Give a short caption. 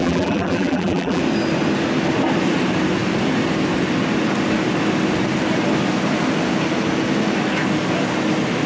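JCB 3DX backhoe loader's diesel engine running steadily under load as the backhoe digs, with a few sharp knocks of the bucket against stones.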